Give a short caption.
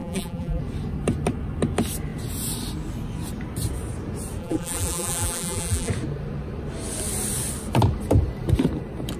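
Built-in rear door sunshade of a 2021 Hyundai Santa Fe being handled: the mesh blind slides with a hissing rustle several times.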